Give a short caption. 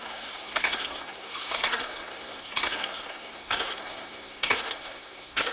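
Rivet setting machine pressing rivets into a leather piece.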